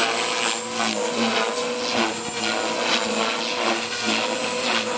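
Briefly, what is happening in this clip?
JR Forza 450 electric radio-controlled helicopter flying aerobatics: a steady motor and rotor whine with blade noise that keeps rising and falling in pitch and loudness as the collective pitch swings between +10 and −10 degrees.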